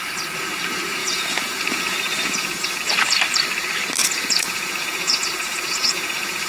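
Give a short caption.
Forest ambience.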